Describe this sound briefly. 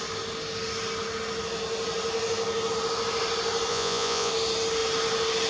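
Airbus A320neo's CFM LEAP-1A turbofan engines running at steady power as the airliner moves along the runway, one steady hum over a rushing noise.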